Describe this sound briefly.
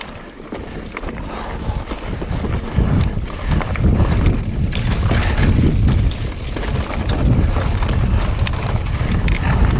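Mountain bike being ridden along a dirt trail: wind rushing over the microphone, tyres rolling over the ground, and frequent clicks and rattles from the bike over bumps.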